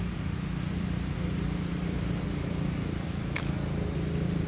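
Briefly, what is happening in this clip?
Steady outdoor background.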